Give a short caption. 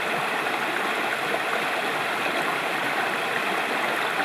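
Shallow stream flowing over rocks and riffles: a steady rush of water.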